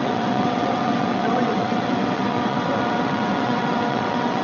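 Steady hum of heavy machine-shop machinery, with two steady whining tones over it and no change in level.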